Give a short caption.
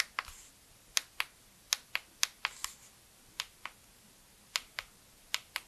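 Side buttons of a Google Pixel 9 phone pressed repeatedly under the thumb.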